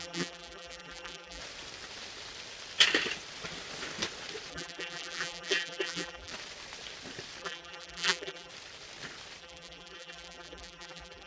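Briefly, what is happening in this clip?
Steady hiss of rain falling on the fabric of an ice-fishing hut.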